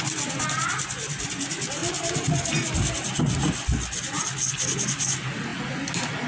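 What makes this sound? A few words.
rubbing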